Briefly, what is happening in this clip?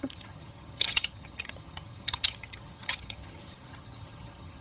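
Small kitchen handling sounds: a wooden spoon knocking and clicking against containers as it is filled and brought to a glass mug.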